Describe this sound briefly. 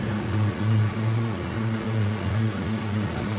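A steady, low mechanical hum from a motor or engine.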